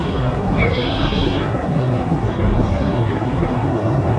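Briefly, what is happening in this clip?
Steady outdoor background hiss with scattered small songbird chirps and a low hum through the first part.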